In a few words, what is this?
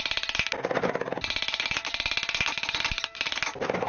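carving gouge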